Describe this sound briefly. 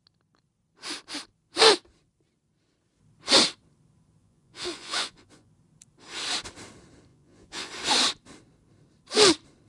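A person crying.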